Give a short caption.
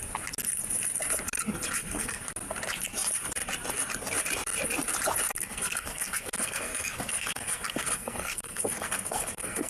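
Close-miked eating sounds of a person eating rice and curry by hand: irregular wet chewing and lip smacks, with squelching as fingers mix the rice and curry on the plate, over a steady faint hiss.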